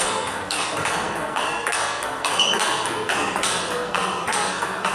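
Table tennis rally: the ball clicking off the rackets and the table in a quick, even run of about three hits a second, echoing in a sports hall.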